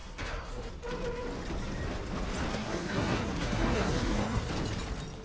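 Dense rattling, clattering noise that builds to a peak about four seconds in and dies away near the end.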